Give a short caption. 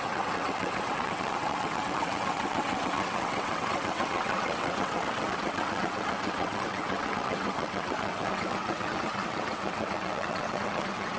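1993 Mercury Mariner 115 two-stroke outboard motor running steadily on a test stand, its lower unit churning water in a test barrel.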